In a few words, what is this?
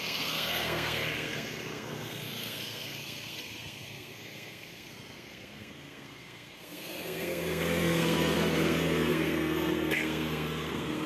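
road traffic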